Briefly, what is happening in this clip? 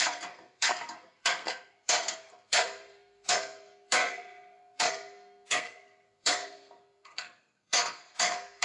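Hammer beating on a steel hay ring.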